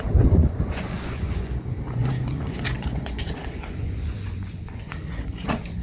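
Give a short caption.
Footsteps crunching and scraping over loose brick rubble and debris.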